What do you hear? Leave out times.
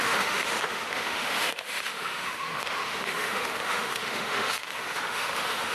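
Ice hockey skate blades scraping and carving across an outdoor rink, with hockey sticks knocking the puck now and then and players' shouts.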